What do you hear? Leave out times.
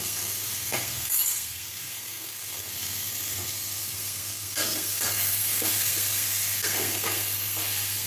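Vegetables frying with a steady sizzle in a metal kadai on a gas burner, while a metal utensil stirs them, scraping and knocking against the pan several times.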